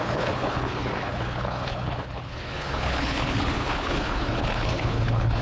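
A vehicle on the move: a steady low engine drone under a rushing haze of road and wind noise, the drone growing stronger about halfway through.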